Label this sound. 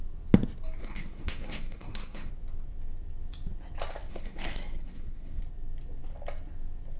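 dishes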